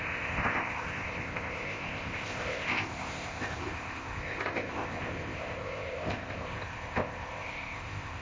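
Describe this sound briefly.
Diesel engine of a barge-mounted excavator running steadily under load while the bucket is swung back and lowered into the river, with faint steady whining tones and a few light knocks.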